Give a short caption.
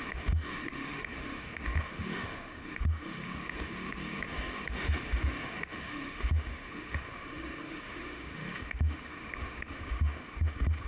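Dirt bike engine running while riding a rough dirt trail.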